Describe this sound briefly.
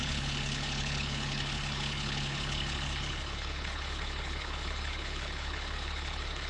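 A 6.7-litre Cummins inline-six diesel idling steadily through a selectable exhaust cutout.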